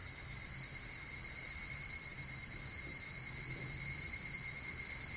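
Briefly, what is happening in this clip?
Loud, steady chorus of singing insects: a high-pitched, unbroken chirring.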